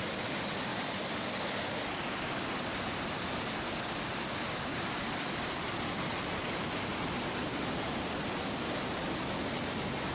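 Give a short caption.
Waterfall in a town centre, the Leuk river pouring over a rock drop into a stone-walled channel.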